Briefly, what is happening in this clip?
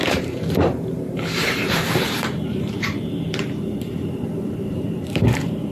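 Clear plastic bag crinkling in bursts as a Bren Mk3 barrel is drawn out of it, with two sharp knocks as the metal barrel is handled against the wooden table.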